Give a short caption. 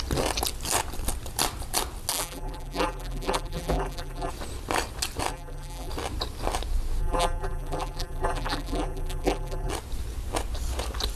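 Close-up crunching and chewing of crispy hawawshi, baked flatbread stuffed with spiced meat, the crust crackling with each bite.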